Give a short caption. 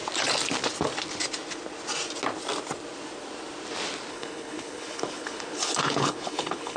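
Hand-work sounds at a workbench: light clicks and rustles of an EPP foam wing being handled and a hex screwdriver fastening the motor.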